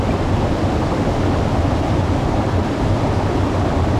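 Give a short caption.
A waterfall pouring: an even, unbroken rush of water, strongest and deepest in the low range, with no change throughout.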